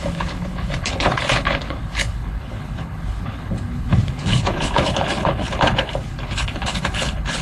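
Irregular light clicks and clinks of hand tools and small parts being handled while taking apart a small engine's intake.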